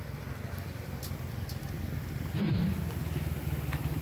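Small motorcycle engines running with a low, steady drone. About two-thirds through, one passes close and louder, its pitch dropping as it goes by.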